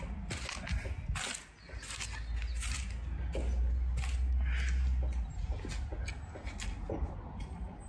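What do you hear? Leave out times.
Steel spade scraping into loose sandy loam and tipping it back into a planting hole: a run of short scrapes and soft knocks, irregularly spaced.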